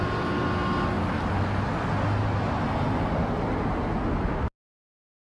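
Street traffic: road vehicles running and passing, with a steady whine that stops about half a second in. The sound cuts off abruptly near the end.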